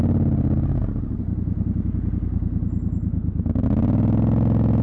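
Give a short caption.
Triumph Scrambler 1200 XC's 1200 cc parallel-twin engine heard from the rider's seat.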